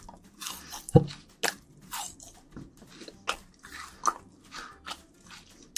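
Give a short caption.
Raw sugarcane stalk being bitten and chewed close to the microphones: sharp cracks and crunches as the teeth split the hard, fibrous cane.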